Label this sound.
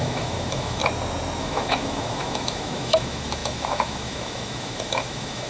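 computer mouse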